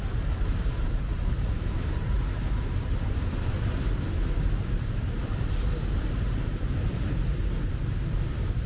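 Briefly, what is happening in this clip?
City street ambience in steady rain: rain falling over the constant sound of road traffic, a dense, unbroken wash of noise.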